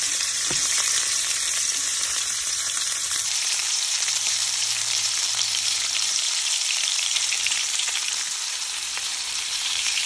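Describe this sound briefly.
Seasoned shrimp sizzling as they fry in hot oil in a frying pan.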